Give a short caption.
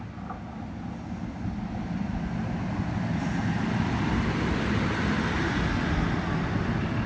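Endeavour diesel railcar set running in.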